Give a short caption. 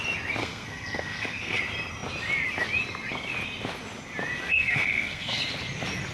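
Small songbirds chirping and singing in quick, repeated short notes.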